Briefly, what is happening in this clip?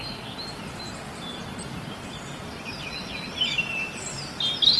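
Small birds chirping and singing, many short calls throughout.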